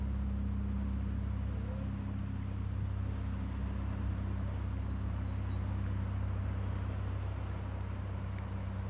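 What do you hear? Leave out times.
A motor vehicle's engine running steadily, with a low even hum that gradually grows fainter, over a constant hiss of surf and wind.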